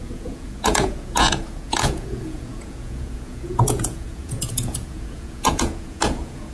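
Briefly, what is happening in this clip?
Computer keyboard keys being pressed: about a dozen separate keystrokes in uneven clusters, some in quick pairs, with quiet gaps between.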